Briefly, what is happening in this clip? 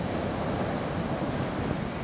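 Surf breaking on a sandy beach: a wave crashes about as the sound begins and its wash slowly fades.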